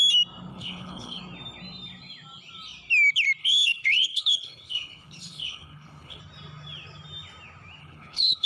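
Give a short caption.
Male oriental magpie-robin (kacer) singing.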